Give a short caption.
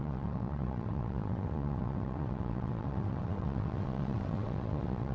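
Steady drone of a car driving through a road tunnel.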